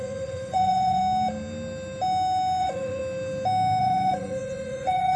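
Railway level-crossing warning siren sounding a steady two-tone hi-lo alternation, each tone held about three-quarters of a second, warning that a train is approaching.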